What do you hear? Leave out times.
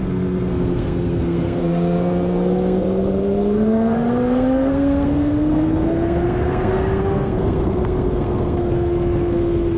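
A racing car's engine running hard for the whole stretch.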